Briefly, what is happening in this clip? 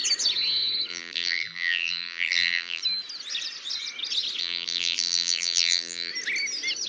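Songbirds singing.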